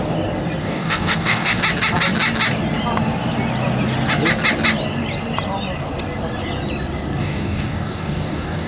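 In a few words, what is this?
babbler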